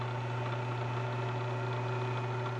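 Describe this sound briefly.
Vertical milling machine running steadily as an end mill cuts inside the throttle bore of a Porsche 911 mechanical fuel injection intake manifold, re-boring it.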